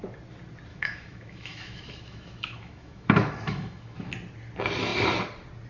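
Close-up eating sounds from chicken wings: wet smacks and clicks scattered through, the sharpest about three seconds in, with a longer wet, noisy stretch about five seconds in.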